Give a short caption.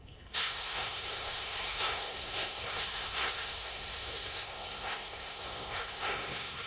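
Airbrush spraying heavily thinned enamel paint.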